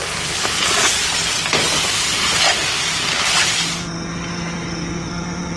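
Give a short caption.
Browned ground meat sizzling loudly in a cast-iron pot on a camp stove as milk is poured in.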